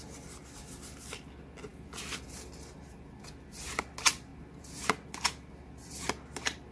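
Pokémon trading cards being handled in the hand, faint at first. From about halfway in comes a run of short, sharp flicks and snaps as the cards are slid one behind another.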